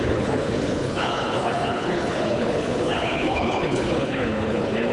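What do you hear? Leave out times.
Voices shouting in a large hall.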